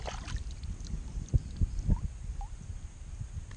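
A small smallmouth bass splashing at the water's surface beside the boat as it is lifted and taken in hand to be unhooked, with a few dull knocks about halfway through over a low steady rumble.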